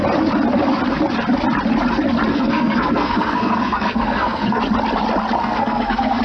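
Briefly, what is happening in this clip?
Water swirling and sloshing in a barrel as a hand stirs it round and round to build a vortex.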